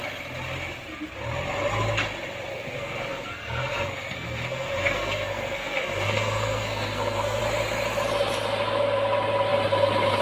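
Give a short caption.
JCB backhoe loader's diesel engine running under load as the machine works and drives.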